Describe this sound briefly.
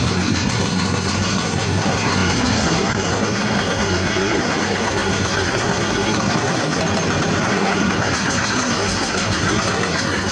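Diesel engines of crawler excavators running steadily as they work.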